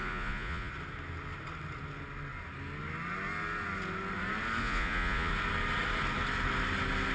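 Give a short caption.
Snowmobile engine running under a rider at trail speed, its pitch rising and falling as the throttle is worked, over a steady rush of noise.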